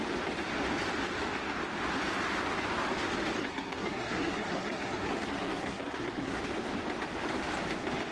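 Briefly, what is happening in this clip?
Freight train wagons rolling past steadily, the continuous noise of steel wheels running on the rails.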